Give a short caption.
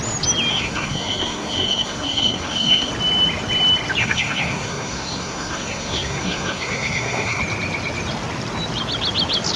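A waterfall's steady rush of falling water.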